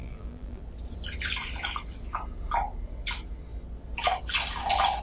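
Ultrasonic cleaning concentrate being poured into water in an ultrasonic cleaner's tank: a thin, faint stream trickling and splashing, then a few separate drips, with another short run of pouring near the end.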